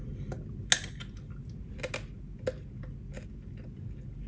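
Hard rock candy being bitten and crunched in the mouth: one sharp crack a little over half a second in, then a few scattered crunchy clicks as it is chewed.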